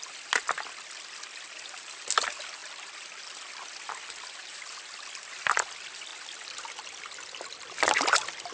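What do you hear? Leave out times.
Small forest stream trickling and babbling steadily.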